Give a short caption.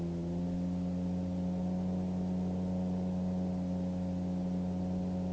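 Titan Tornado light aircraft's engine droning steadily in the cockpit, muffled so that only its low tones come through.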